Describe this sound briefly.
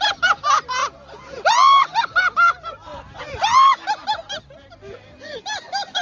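A group of young men yelling, whooping and laughing in rapid, high-pitched, overlapping shrieks.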